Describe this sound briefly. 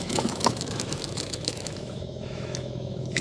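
Wet nylon gillnet being hauled hand over hand into a small boat, with scattered scraping, crackling and clicking as the mesh and floats drag over the side. Under it runs a low steady hum.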